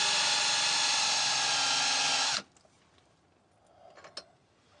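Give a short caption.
Ryobi cordless drill boring through painted lap siding, enlarging a pilot hole to half an inch. A few short trigger blips.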